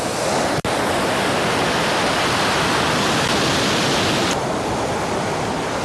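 Loud, steady rush of sea surf on the shore mixed with wind buffeting the microphone. It cuts out for an instant just under a second in.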